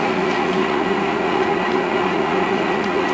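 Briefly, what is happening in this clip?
Steady background hum of a small room, holding a few constant tones.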